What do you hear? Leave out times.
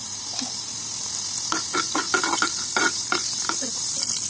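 Oil sizzling in a pan as curry leaves and seeds fry for a poha tempering, with a metal spatula stirring and clicking against the pan.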